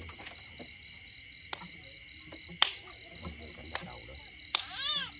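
Night insects chirping in a steady high pulsing trill of about four or five pulses a second. A few sharp clicks and knocks break in, and a short call rising and falling in pitch comes about five seconds in.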